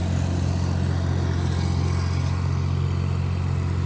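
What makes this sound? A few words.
tractor engine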